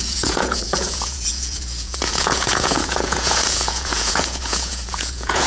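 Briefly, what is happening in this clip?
Hands snapping and crumbling slabs of hardened baking soda in a plastic bowl: irregular dry crunching and crackling with soft powdery crumbling in between, and a few sharper cracks.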